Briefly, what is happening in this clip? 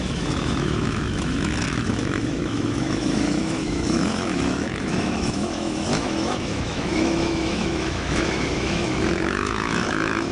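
KTM 950 Super Enduro's V-twin engine running hard off-road, its pitch rising and falling again and again as the throttle is worked.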